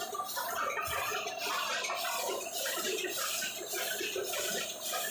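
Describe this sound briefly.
Heidelberg GTO 46 single-colour sheet-fed offset press running.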